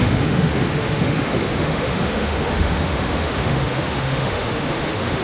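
Water rushing from a dam's row of open spillway gates: a steady, even rush of noise that starts abruptly just after the start.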